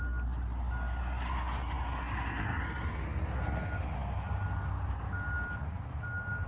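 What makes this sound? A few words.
reversing alarm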